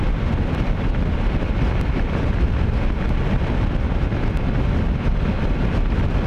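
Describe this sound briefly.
Steady wind rush buffeting the microphone, with road noise from a Honda ADV 160 scooter riding at highway speed, close to its top speed of about 120 km/h.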